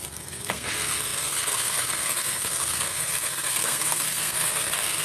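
Raw chicken pieces going into a wok of sautéing garlic and onion over a high flame, setting off a steady sizzle of frying from about a second in.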